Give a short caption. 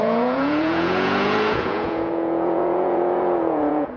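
Car engine revving up.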